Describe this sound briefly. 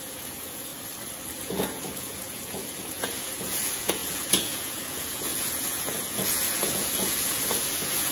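Hot chilli oil sizzling steadily in a steel wok as hotpot base paste goes in and is stirred with a metal ladle.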